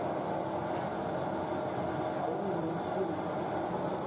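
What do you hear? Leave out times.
Steady rushing noise of a gas wok burner under a large wok of boiling broth.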